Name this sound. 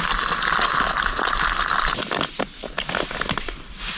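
camping stove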